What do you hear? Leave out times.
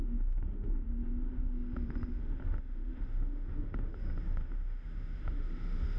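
BMW E36's M52B28 2.8-litre straight-six engine driven hard on loose dirt, its revs climbing and dropping again and again through gearshifts and lifts, over a heavy low wind rumble on the microphone and clicks of gravel hitting the car.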